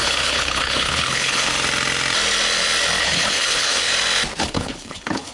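Hand-held power saw cutting through a plaster wall along the line of the new doorway, running steadily and then stopping suddenly near the end. A few short knocks follow as pieces of the wall are pulled out.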